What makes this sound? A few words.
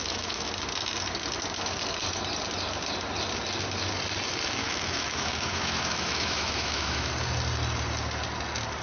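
frying batter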